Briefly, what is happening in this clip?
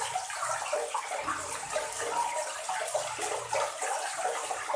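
A stream of water pouring steadily into a full plastic tub, splashing without a break.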